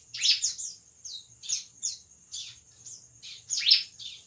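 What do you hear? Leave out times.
Bar-winged prinia (ciblek) singing.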